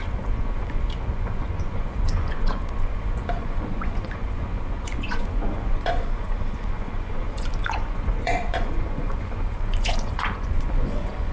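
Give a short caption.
Broth being ladled out of a pressure cooker with a metal ladle and poured into a bowl: liquid dripping and splashing, with a few sharp clinks of the ladle against the pot.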